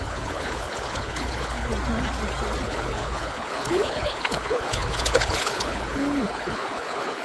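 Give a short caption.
Shallow stream water trickling.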